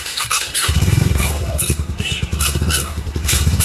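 Motorcycle engine starting about a second in, then idling with a fast, even low beat.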